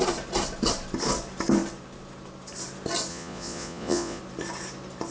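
A spatula scraping and knocking against a stainless steel mixing bowl as sticky dough is worked out of it: a series of sharp clanks, several leaving the bowl ringing briefly, between scraping sounds. The loudest clank comes a little under one and a half seconds in.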